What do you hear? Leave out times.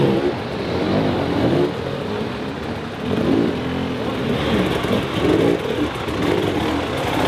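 Hard enduro dirt bike engines revving, the pitch rising and falling again and again as the throttle is worked, with more than one engine heard at times.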